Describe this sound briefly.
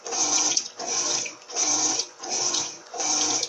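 Electrolux Turbo Limpeza 8 kg top-loading washing machine agitating a load of blankets, with the turbo setting off.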